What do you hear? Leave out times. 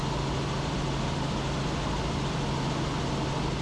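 Light helicopter in level flight heard from inside the cabin: a loud, steady drone of engine and rotors with a constant low hum that does not change.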